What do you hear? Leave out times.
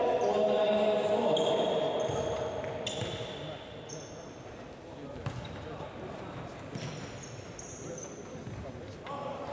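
Futsal match play in an echoing sports hall: the ball thudding off players' feet and the wooden floor.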